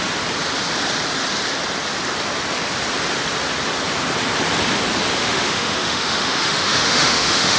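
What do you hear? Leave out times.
Ocean surf washing in over and around shoreline rocks.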